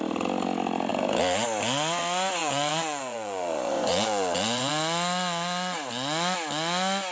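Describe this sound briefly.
Mini two-stroke chainsaw cutting through a felled tree trunk.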